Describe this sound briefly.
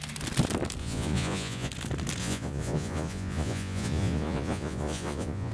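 Off-road race truck engines running hard through loose sand, half buried under heavy wind buffeting on the microphone.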